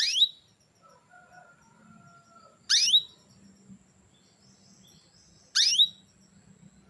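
Female domestic canary calling: three short, rising chirps, evenly spaced about three seconds apart.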